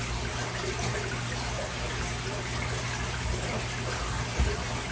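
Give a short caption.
Steady trickle and splash of aquarium water running, over a low steady hum from the tank equipment.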